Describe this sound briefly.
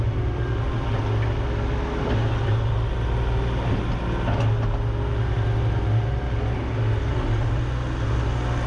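Diesel engine of a Takeuchi TB035 compact excavator running steadily at working speed, heard from the operator's seat, as the boom and bucket dig dirt.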